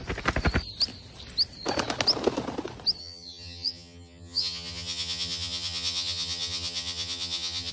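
Small bird chirping: a string of short, sharp, high chirps, then a fast, high-pitched trill of about ten pulses a second lasting some three seconds.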